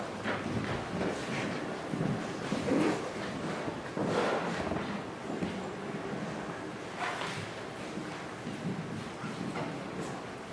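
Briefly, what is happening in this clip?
Lecture-hall room noise while a projected video plays silently.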